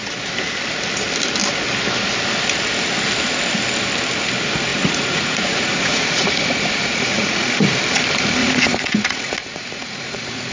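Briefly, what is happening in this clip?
Electric model locomotive, a green LNER 4472 Flying Scotsman, running on model railway track.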